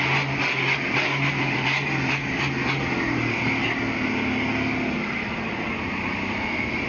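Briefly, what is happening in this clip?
Nissan Navara pickup's engine pulling under load at low speed, towing an Isuzu Forward truck out of mud on a tow strap; the engine note comes and goes with the throttle. Scattered knocks and rattles from the vehicles jolting over the rough track.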